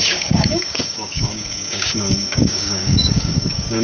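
A steady, high-pitched insect drone, like cicadas or crickets, with quiet voices murmuring beneath it.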